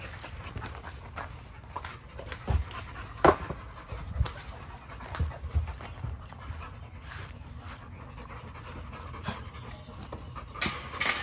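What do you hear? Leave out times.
An American bully dog panting close by, mouth open. Scattered short knocks and clicks run through it.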